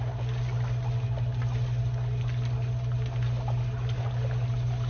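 A small motor running steadily with a low, even hum, with faint scattered clicks over it.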